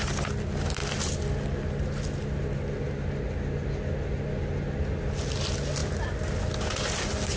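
Footsteps on dry ground: a couple of crunching steps about half a second to half a second in, then a quiet stretch, then more steps in the second half. A steady low hum runs underneath.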